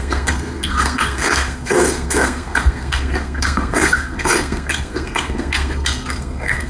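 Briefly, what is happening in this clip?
Close-miked eating sounds: wet smacking, sucking and chewing as meat is pulled off braised bones.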